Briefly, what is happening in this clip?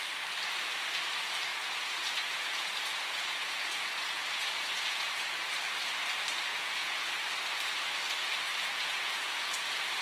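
Steady rainfall: an even hiss of many droplets, with a few slightly louder drop ticks scattered through it.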